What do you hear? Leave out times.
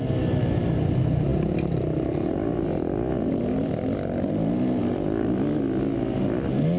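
Dirt bike engine heard from on board, revving up and dropping back over and over as the rider works the throttle and shifts along a motocross track.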